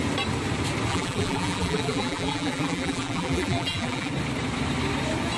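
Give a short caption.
Large truck engine idling steadily, under street traffic noise and scattered voices.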